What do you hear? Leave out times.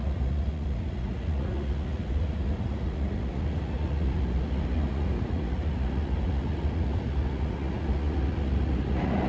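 New York City subway train, an R142/R142A, rumbling through the station.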